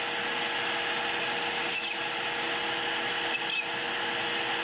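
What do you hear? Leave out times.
CNC router spindle running with a small end mill cutting MDF: a steady machine whine made of several held tones.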